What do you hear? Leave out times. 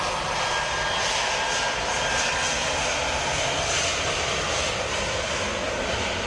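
Airbus A319's two IAE V2500 turbofan engines spooling up to takeoff thrust.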